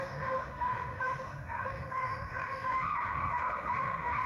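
A pack of foxhounds baying in chorus, many overlapping voices running on without a break.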